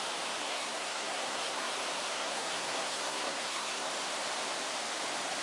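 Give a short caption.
Mountain waterfall cascading over boulders.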